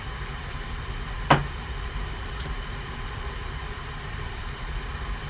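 Trading cards handled with gloved hands: one sharp click about a second in and a lighter click about a second later, with a few faint ticks, over a steady low room hum.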